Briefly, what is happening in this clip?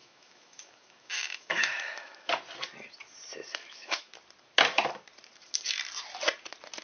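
Plastic shrink-wrap being picked at and peeled off a plastic toy capsule: irregular crinkling and tearing in short, scattered bursts as the stubborn wrapping comes away bit by bit.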